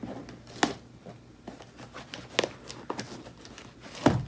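Cardboard box being handled: fingers picking and scratching at the tape on it, with a few small sharp clicks, and a louder knock about four seconds in.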